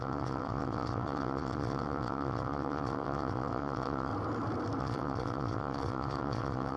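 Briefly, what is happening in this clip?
Steady wind rush and road noise on a bicycle-mounted camera riding in a group of racing cyclists, with a steady low hum underneath.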